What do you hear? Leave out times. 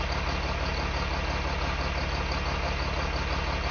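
A large engine, such as a tractor's diesel, running at a steady speed.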